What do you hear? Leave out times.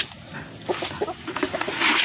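A flock of chickens feeding on the ground.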